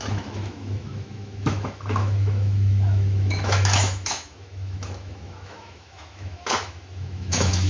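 Metal hand tools clinking and clattering as they are picked up and moved about on a workbench, with a handful of sharp knocks, loudest about three and a half seconds in, over a low steady hum.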